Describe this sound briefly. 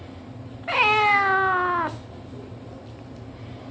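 Black domestic cat meowing repeatedly.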